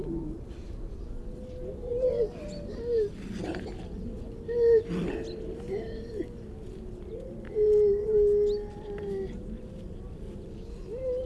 Unnamed Road, Louth, UK - grey seals soundscape ...
grey seals soundscape ... mainly females and pups ... parabolic ... bird call from ... skylark ... dunnock ... mipit ... pied wagtail ... starling ... chaffinch robin ... crow ... all sorts of background noise ...